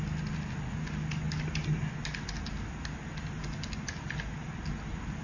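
Calculator keys being pressed: about a dozen soft, sharp clicks at an uneven pace as a multiplication and division is keyed in, over a faint steady background hum.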